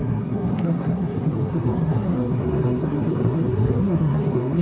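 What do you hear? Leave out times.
Steady airliner cabin noise in cruise: the Airbus A350-900's engine and airflow noise heard from an economy seat.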